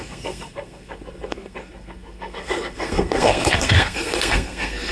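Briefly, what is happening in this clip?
A beagle panting while it grips and tugs a rubber chew toy.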